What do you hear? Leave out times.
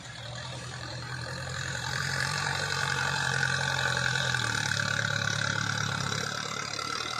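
XCMG hydraulic excavator's diesel engine working under load through a dig-and-swing cycle, with a higher whine over the engine note.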